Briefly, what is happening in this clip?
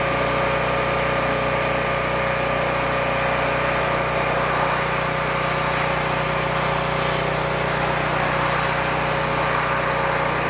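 Pressure washer running steadily, its high-pressure water jet hissing against a transmission case over the machine's constant hum.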